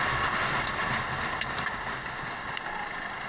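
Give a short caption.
Rental go-kart engine running at racing speed, heard up close from onboard.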